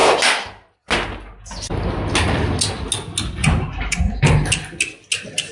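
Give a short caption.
A series of knocks and clicks: two louder thuds early in the run.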